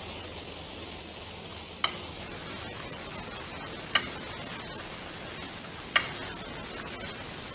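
A 1940s Synchronome electric master clock ticking: four short, sharp ticks evenly spaced about two seconds apart, over a faint low hum.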